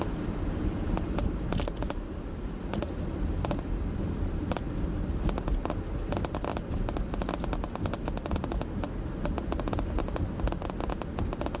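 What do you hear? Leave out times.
Steady low road and engine noise heard inside a moving car.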